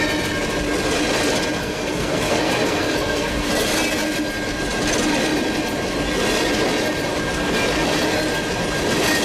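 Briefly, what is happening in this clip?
Empty coal cars of a freight train rolling past at speed: a steady rumble of steel wheels on rail with repeated clicking over the rail joints and a faint steady ringing tone.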